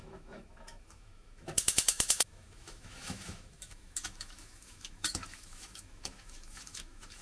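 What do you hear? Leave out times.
A hand kneading and squeezing raw minced chicken in a stainless-steel bowl: soft wet squishing with many small irregular ticks against the metal.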